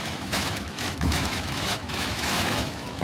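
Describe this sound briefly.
Kitchen clatter: scattered knocks and clinks of dishes and utensils over a noisy background.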